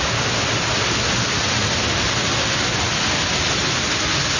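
Steady rushing noise, even and unbroken, with no distinct sounds standing out of it.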